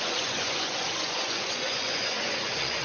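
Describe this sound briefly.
Water flowing steadily down a cascade of shallow steps and splashing into a pool below.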